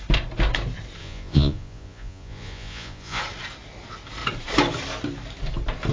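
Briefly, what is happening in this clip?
Handling noise from a steel and plastic Mini-ITX computer case being turned around on a table: scattered knocks and clinks with scraping and rubbing between them.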